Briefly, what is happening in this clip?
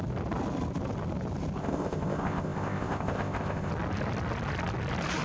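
Wind buffeting the microphone of a camera on a moving motorbike, mixed with the bike's running and road noise.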